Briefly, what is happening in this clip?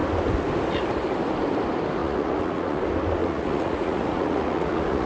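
Shallow, rocky river flowing steadily over stones, an even rushing of water.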